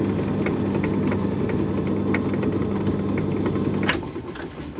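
Myford ML7 metal lathe running, a steady motor and drive hum with the brass workpiece spinning in the chuck and faint ticks over it. About three and a half seconds in there is a click and the sound fades away.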